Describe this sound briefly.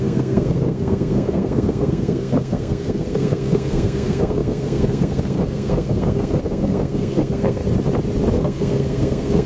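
Speedboat engine running steadily at cruising speed, holding one even pitch, with wind buffeting the microphone.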